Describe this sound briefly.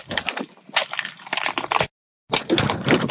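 Brittle objects cracking and crunching as a car tyre rolls over and crushes them, in several separate bursts of crackling.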